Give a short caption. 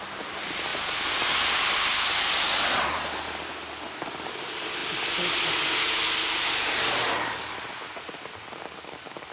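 Vehicles passing on a rain-soaked road.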